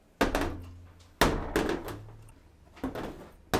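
Glass mason jars full of eggs set down one after another on a countertop: four sharp knocks about a second apart, the third softer.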